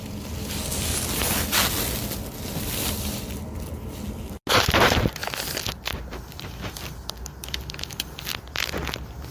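Crinkling and rustling of a plastic sheet under a cat as it is stroked, with sharp crackles. The loudest moment is a short burst of rustling a little past halfway.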